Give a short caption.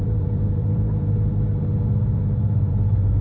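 TER diesel railcar running along the line, heard from inside the passenger carriage: a steady engine drone over the rumble of the running gear.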